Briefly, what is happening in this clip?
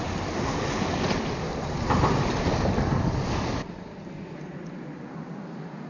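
Small waves slapping and splashing against a concrete embankment, in repeated surges, with wind rumbling on the microphone.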